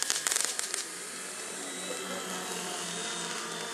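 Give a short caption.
Crackling pyrotechnics on a flying radio-controlled Transall C-160 model: a dense fireworks crackle that dies away and starts up again several times.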